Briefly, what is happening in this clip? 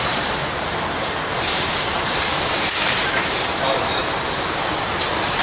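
Steady rumbling and hissing background noise on an open, unglazed high-rise building-site floor.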